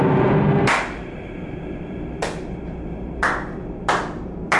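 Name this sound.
clapping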